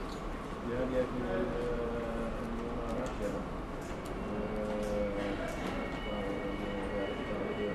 Platform, Utrecht, Niederlande - utrecht main station platform 2019
Walk to the platform from the station hall. The international train is delayed, several anouncements, other trains.
Recorded with DR-44WL.
Utrecht, Netherlands, 10 April 2019, ~17:00